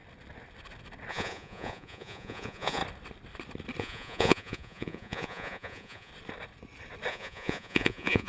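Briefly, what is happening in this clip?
Wind rushing over a body-mounted action camera's microphone on a paraglider pilot in a fast, twisted descent. Irregular sharp knocks, scrapes and rustles of harness, lines and canopy fabric break through the wind.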